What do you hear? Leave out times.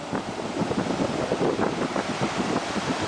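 Ocean surf breaking and washing through the shallows in a steady, rushing wash, with wind buffeting the microphone.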